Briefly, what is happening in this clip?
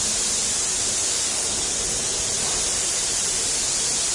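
Steady noise of paint spray booth machinery.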